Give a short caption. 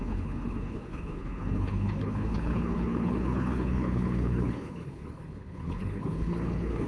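JCB 3DX backhoe loader's diesel engine working under load, held at high revs for long stretches.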